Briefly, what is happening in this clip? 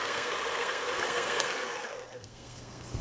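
Electric hand mixer whipping egg whites in a glass bowl: a steady motor whine with the wire beaters swishing through the whites as they foam.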